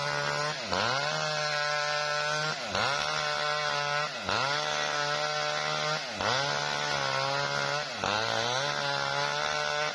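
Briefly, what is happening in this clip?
Maestro mini chainsaw ripping a lamtoro (leucaena) log lengthwise.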